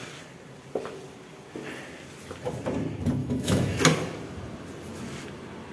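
A glass-panelled door being unlatched and opened. There are a couple of clicks of the handle and latch, then a flurry of knocks and rattles, the sharpest about four seconds in.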